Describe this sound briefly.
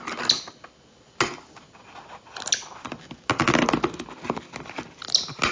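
Plastic screw cap and plastic bottle handled by a capuchin monkey twisting the cap off and on: irregular clicks, taps and scrapes of the cap on the threaded neck and the bottle against the table, with a few short high squeaks.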